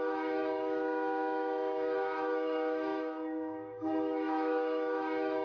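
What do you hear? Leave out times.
Brandon Wheat Kings' hockey arena goal horn blowing two long, steady blasts of one low tone.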